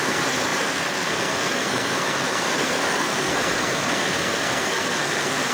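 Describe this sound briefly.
Heavy rain pouring down onto wet pavement and puddles, a steady even hiss.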